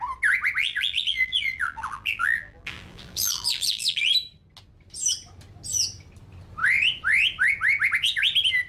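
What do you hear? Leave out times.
A nine-month-old white-rumped shama (murai batu) singing in a cage: phrase after phrase of rapid trills and sweeping whistled notes, with short breaks between phrases.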